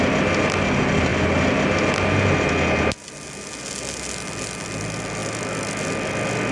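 High-voltage buzz from a microwave-oven transformer running at 2000 volts into a neon glow lamp that is arcing at its leads: a steady mains hum with faint crackles. It stops with a sharp click a little past halfway, then comes back quieter and grows louder toward the end.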